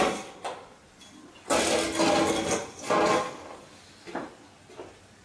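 Folding sawhorses with orange metal legs and wooden top rails being handled and set down: a series of knocks and metal clatter with brief ringing. The loudest hit comes about three seconds in, and smaller knocks follow.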